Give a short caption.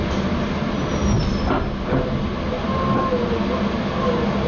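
Inside a Meitetsu 3150 series electric train standing at the platform: a steady hum of on-board equipment with a few sharp clicks.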